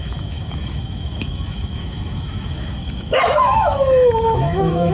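A dog lets out one long cry about three seconds in, sliding down in pitch over a couple of seconds.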